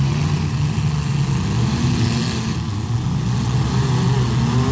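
The engines of several demolition-derby compact cars running together in one dense, steady drone, with revs rising and falling now and then.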